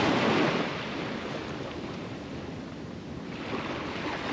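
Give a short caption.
Sea waves breaking on a sandy beach.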